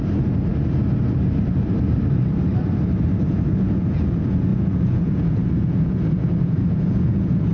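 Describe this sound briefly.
Cabin noise of a Boeing 787-8 climbing out just after takeoff: its twin turbofan engines and the rushing air make a steady low rumble.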